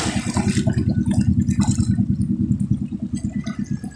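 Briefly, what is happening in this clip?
Sea water washing and lapping over shore rocks, over a low, rapid, even throbbing.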